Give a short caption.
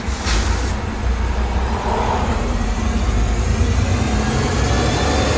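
City bus engines running at a stop.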